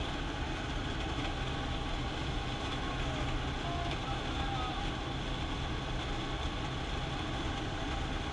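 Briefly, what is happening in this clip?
Steady loud drone of a light aircraft's engine and propeller, mixed with wind rushing past the open jump door, heard from inside the cabin.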